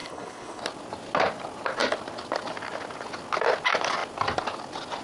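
Cardboard retail box being slit with a utility knife and its flap pulled open by hand: scattered short scrapes, clicks and crinkles of card, loudest about a second in and again around three and a half seconds in.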